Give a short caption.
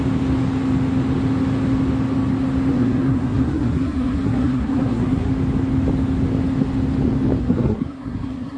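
Diesel engine of a truck-mounted concrete boom pump running at steady, raised revs to drive the pump.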